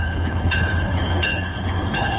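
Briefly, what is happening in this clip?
EMD GP40FH-2M diesel locomotive running at the platform.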